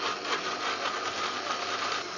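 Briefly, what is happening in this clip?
Electric mixer-grinder running, its stainless-steel jar grinding tomatoes into a fine, liquid puree.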